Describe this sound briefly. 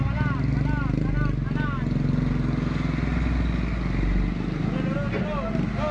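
Diesel truck engines running at low revs, with men's voices talking and calling out over them.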